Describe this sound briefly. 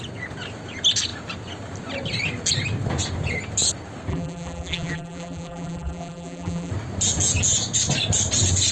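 Budgerigar bathing in a small plastic water dish, fluttering its wings to splash in short bursts.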